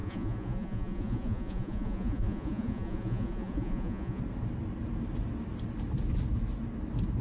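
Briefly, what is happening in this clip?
Car driving along a road, heard from inside the cabin: a steady low rumble of engine and tyre noise.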